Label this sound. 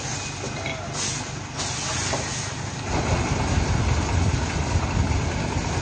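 truck crane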